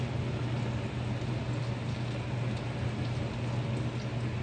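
Cauliflower, broccoli and mushrooms cooking in a pan: a steady sizzling and bubbling with faint light crackles, over a steady low hum.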